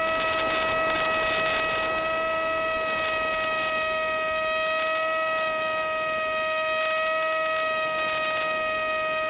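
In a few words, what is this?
RC plane motor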